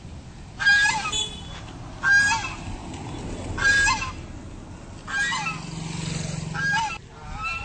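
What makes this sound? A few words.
goose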